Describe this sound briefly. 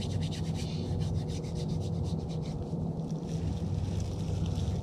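Hands rubbed briskly together close to the microphone.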